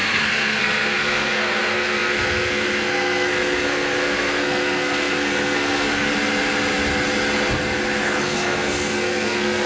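Vacuum forming machine running with a steady hum of several pitches over a hiss while a heated plastic sheet is drawn down into a bathtub shape.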